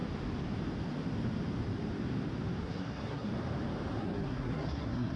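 Waterfall rushing steadily, a loud even noise without a break.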